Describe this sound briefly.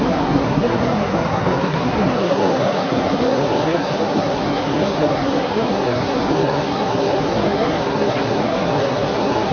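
Rushing mountain stream, water pouring over rocks in a steady loud rush.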